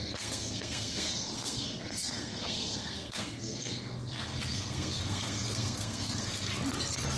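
Fingernails picking nits from hair: scattered faint sharp clicks and light rustling of hair between the fingers.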